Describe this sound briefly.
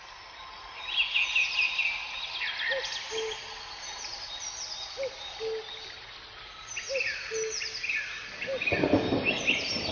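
Birds chirping and singing.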